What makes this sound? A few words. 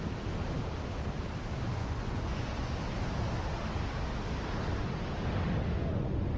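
wind noise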